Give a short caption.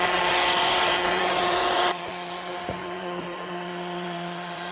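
Small battery-powered desktop vacuum running, its motor giving a steady whine over a hiss of air as it is pushed over a wooden desk sweeping up eraser shavings.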